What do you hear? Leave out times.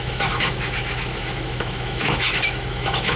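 Kitchen knife cutting a green onion against a wooden cutting board.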